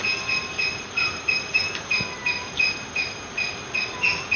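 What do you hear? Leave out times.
Insects chirping in the background: a steady high whine with a fast, even pulsed chirp over it, broken a few times by short louder rustling bursts.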